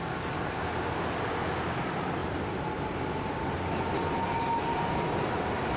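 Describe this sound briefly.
Street traffic at a tram junction: cars and vans passing, with Iyotetsu street trams running over the rails.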